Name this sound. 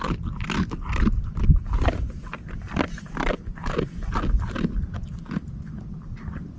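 dog chewing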